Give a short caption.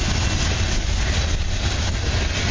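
Freight train approaching and passing, led by GE Dash 9-44CW diesel locomotives.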